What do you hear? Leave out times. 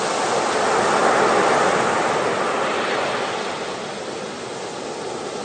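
Ocean surf.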